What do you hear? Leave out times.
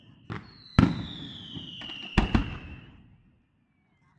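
Aerial fireworks display finale.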